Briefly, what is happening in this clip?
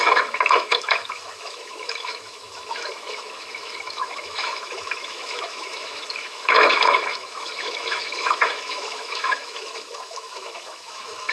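Water lapping and splashing against the hull of a small sailing trimaran under way.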